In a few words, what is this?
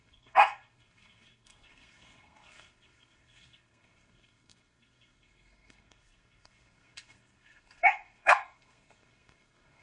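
dog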